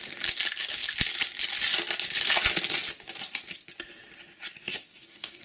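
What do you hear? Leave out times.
A foil trading-card packet (a Topps Match Attax booster pack) being torn open.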